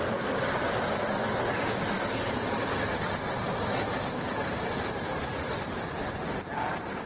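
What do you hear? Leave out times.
Locomotive-hauled passenger train running past at close range, its coaches' wheels on the rails making a loud, steady rush of rail noise.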